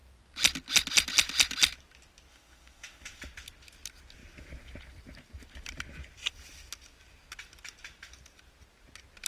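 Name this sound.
airsoft gun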